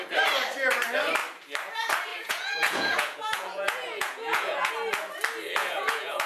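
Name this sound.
clapping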